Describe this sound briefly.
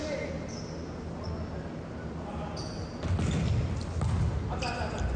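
Indoor volleyball game on a hardwood gym floor: the ball being hit and thudding, with short high sneaker squeaks and players' voices and shouts, all echoing in the large hall.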